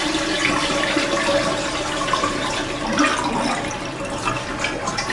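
Toilet flushing: water rushing out of the tank through the flush valve past the lifted flapper as the tank drains.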